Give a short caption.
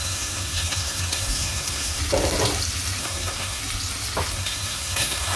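Chopped onions and green chillies sizzling steadily in hot groundnut oil in a steel wok.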